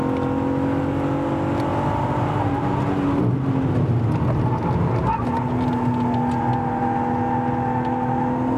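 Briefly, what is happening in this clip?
BMW E36 328i's 2.8-litre straight-six, fitted with an M50B25 intake manifold, run hard on track, heard from inside the cabin.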